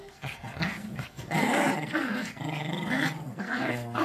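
Small dogs play-fighting, growling in low, wavering growls that run almost without break from about one and a half seconds in.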